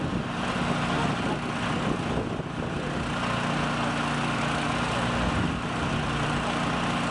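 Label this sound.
engine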